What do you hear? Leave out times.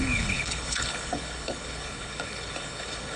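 Handling noises from fishing tackle.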